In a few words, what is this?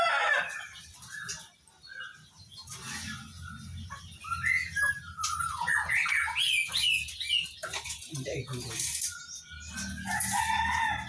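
rooster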